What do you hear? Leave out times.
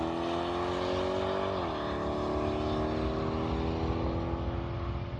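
2020 Chevrolet Corvette C8's 6.2-litre LT2 V8, on its factory catalytic converters, accelerating hard from a drag-strip launch.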